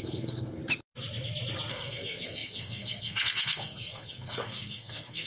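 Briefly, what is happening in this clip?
A caged jenggot mini songbird singing in loud, high-pitched chattering phrases and rapid trills, phrase after phrase with short gaps between.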